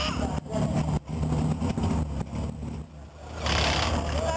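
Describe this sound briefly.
Touring-car engines running steadily on the starting grid, their low engine note continuous.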